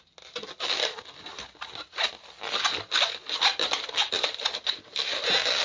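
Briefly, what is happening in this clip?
Long latex modelling balloons squeaking and creaking against each other as they are twisted and wrapped around a balloon figure, in runs broken by a few short pauses.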